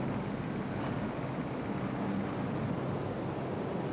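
Steady background noise with a faint low hum, no distinct events.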